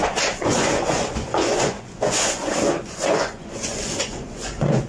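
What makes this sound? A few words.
scraping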